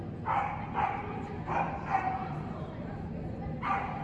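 A dog barking, five short barks spread across the few seconds, with the last near the end.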